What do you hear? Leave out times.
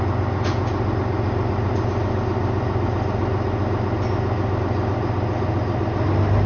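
JR Shikoku 1000 series diesel railcar heard from on board, its engine running low and steady.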